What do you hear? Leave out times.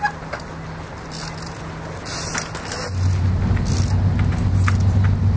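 Trials bike hopping on a boulder.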